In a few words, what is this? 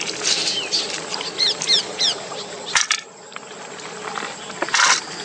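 stones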